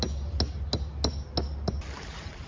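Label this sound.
hammer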